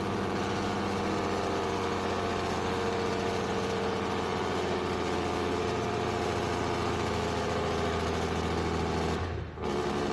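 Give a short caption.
Semi truck's diesel engine with the Jake brake (compression-release engine brake) on, a loud rapid rattling blat echoing through a road tunnel.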